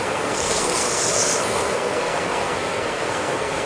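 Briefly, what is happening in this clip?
Fast river current rushing steadily past the bank.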